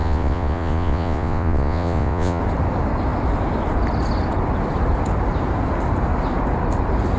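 Outdoor ambience with a steady low rumble, and a small bird briefly chirping twice, high-pitched, once near the start and again about halfway through.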